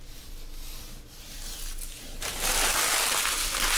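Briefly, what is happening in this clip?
Foil trading-card packs being torn open and crinkled by hand.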